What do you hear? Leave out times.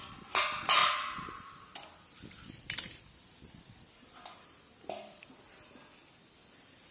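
Adjustable spanner clinking and scraping against the steel bracket and bolts of a satellite dish mount as the bolts are loosened.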